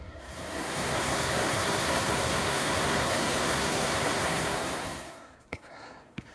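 A loud steady rushing noise swells up about half a second in, holds for about four seconds, then fades away; a few sharp clicks follow near the end.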